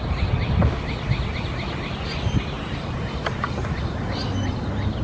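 Outdoor background noise with a steady low rumble and a bird's rapid chirping trill over the first half, plus a few faint clicks from the sensor and anti-seize being handled.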